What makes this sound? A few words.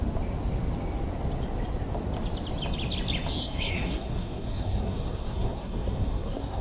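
birds and insects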